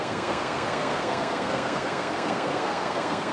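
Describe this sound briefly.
Whitewater river rapids rushing over boulders: a loud, steady wash of churning water.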